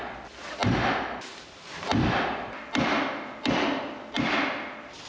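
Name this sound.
impact wrench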